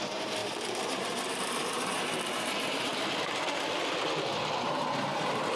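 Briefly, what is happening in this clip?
Bachmann HO-scale DeWitt Clinton model locomotive and coaches running on track.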